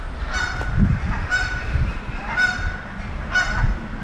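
Geese honking in a chorus, one call about once a second, calling to each other as an alarm at a potential predator close by.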